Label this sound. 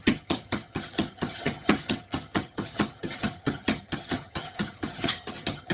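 punching bag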